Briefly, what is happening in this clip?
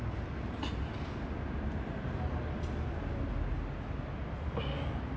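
Steady low rumbling background noise.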